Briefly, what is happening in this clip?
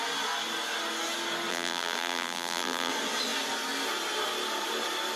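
MT Masaki MT-6800 cordless circular saw running steadily under load as its blade cuts through a wooden sheet.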